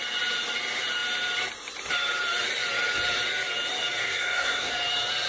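Electric rotary polisher running steadily with a whine as its pad works a polish-and-sealant mix over a painted stove top, with a brief dip in the motor sound about two seconds in.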